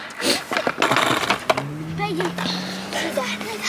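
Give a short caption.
Skateboard on a concrete skatepark: sharp clacks and knocks of the board and wheels.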